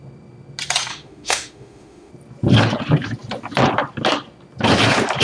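Handling noise at a workbench: two short hissing scrapes, then longer rustles and scrapes mixed with sharp clicks, the last and longest ending just before the end.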